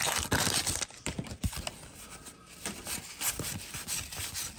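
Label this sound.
card pack wrapper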